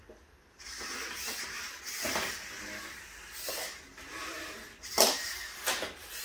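LEGO Mindstorms EV3 robot's motors whirring as it drives and moves its arm, with plastic clicks and knocks from the LEGO parts and game pieces, the loudest knock about five seconds in. It starts about half a second in.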